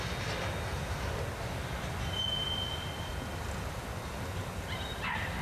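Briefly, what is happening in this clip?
Freight train of open-top hopper cars rolling away down the track, a steady low rumble.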